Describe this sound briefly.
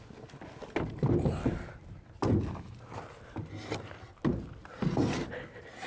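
Irregular thunks and knocks of tools and a hard plastic case being packed up and handled, about six separate hits.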